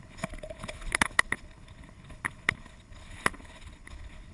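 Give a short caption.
Mountain bike coasting down a bumpy grass track: faint rattling and frequent sharp clicks and knocks from the bike over the ground, over a low rolling noise from the tyres.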